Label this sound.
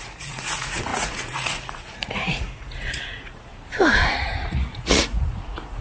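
footsteps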